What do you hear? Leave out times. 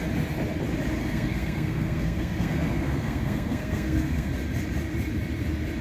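Freight cars of a mixed manifest train (tank cars, boxcars and flatcars) rolling past close by: a loud, steady rumble and clatter of steel wheels on the rails.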